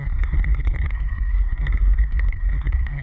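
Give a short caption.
Mountain bike riding fast down a bumpy dirt trail: wind buffeting the microphone as a steady low rumble, with the bike rattling and clicking over roots and ruts.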